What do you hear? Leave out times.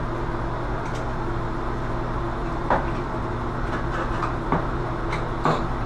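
Metal bathroom vanity light fixture being handled as it comes off the wall: four short knocks and clinks.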